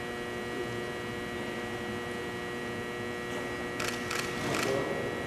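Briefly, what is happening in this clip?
Steady hum made of several fixed tones, the room tone of a large indoor practice hall.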